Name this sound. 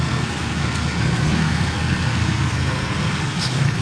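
truck engine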